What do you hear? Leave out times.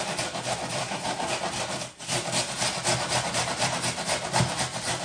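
Onion being grated on a metal box grater: a continuous fast rasping scrape.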